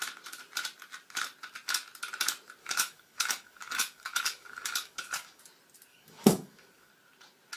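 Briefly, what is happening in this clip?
Flat screwdriver working the grip-panel screw on an MP-654K air pistol: a quick run of small metallic clicks and scrapes.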